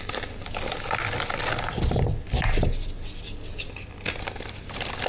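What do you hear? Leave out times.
Moulded pieces of reformed gym chalk being crushed and crumbled by hand.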